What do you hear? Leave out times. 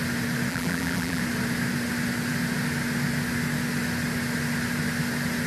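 Steady machine hum with one constant low tone under an even hiss, unchanging throughout.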